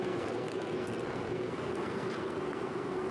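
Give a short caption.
A steady, loud mechanical drone with a constant low hum.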